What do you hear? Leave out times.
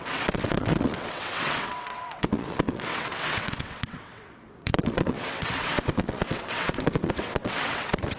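Fireworks display: a dense, continuous barrage of bangs and crackling from aerial shells and cakes firing in quick succession.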